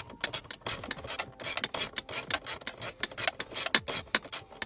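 Small hand ratchet clicking in quick runs of sharp ticks, several a second, as its handle is swung back and forth to undo the T15 Torx screws holding a car dashboard speaker.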